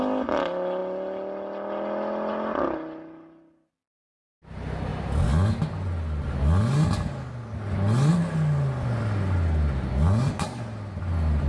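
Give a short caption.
Audi RS3's turbocharged 2.5-litre five-cylinder engine, first under hard acceleration with the pitch climbing and dropping through gear changes as the car drives by and away. After a moment's silence.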